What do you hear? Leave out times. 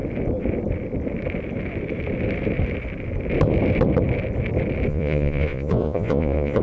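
Fireworks bursting.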